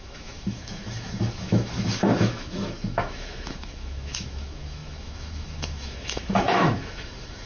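A wet dog licking and nibbling at her own fur: a scatter of short wet clicks and smacks, the loudest about six and a half seconds in.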